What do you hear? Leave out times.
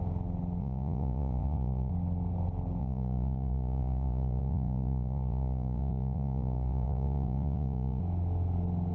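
Piper Seneca's twin piston engines and propellers running steadily at power in the cabin, with a slow, regular throb, as the aircraft climbs out after a missed approach.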